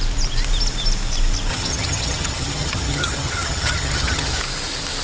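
Field ambience of birds giving short scattered chirps, a few lower calls about three seconds in, over a steady high insect hum and a low steady drone underneath.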